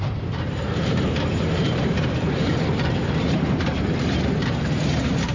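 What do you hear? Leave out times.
New Holland small square baler running while it picks up and bales a windrow of hay.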